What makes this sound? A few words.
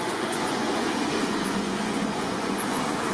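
hammer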